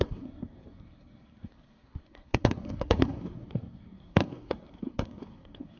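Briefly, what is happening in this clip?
Star mine fireworks: aerial shells fired and bursting in rapid volleys.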